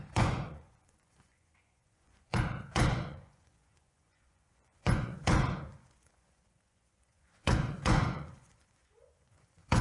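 Mallet striking a number 5 oval leather hole punch through a belt strap: two sharp blows about half a second apart, repeated five times at steady intervals as a row of belt holes is punched.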